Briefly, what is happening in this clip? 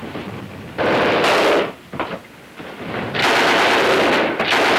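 Heavy small-arms gunfire.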